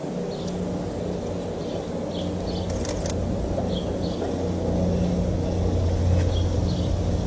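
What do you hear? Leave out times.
A low, steady mechanical rumble like an engine running, swelling and fading in level, with small birds chirping in short notes throughout.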